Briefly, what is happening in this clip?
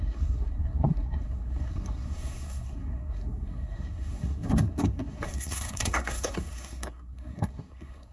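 Car engine idling with a low, steady hum, with a few sharp taps of leather-soled shoes on the pedals and a brief rustle.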